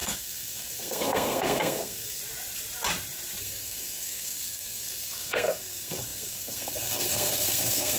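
Spice jars being handled at a kitchen spice shelf: a few sharp clicks and knocks as jars are picked up and set down, with a short rattle about one and a half seconds in. A hiss swells near the end as paprika is shaken over the dish.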